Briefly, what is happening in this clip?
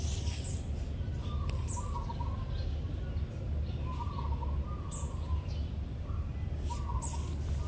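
Birds calling.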